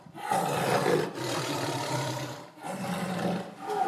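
Tiger roaring: about four deep roars in a row, each a second or so long, with short breaks between them.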